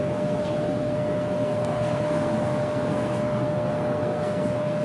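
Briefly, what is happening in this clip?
Steady room noise: an even hiss with one constant mid-pitched hum running through it.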